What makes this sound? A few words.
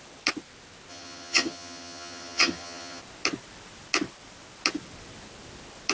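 computer mouse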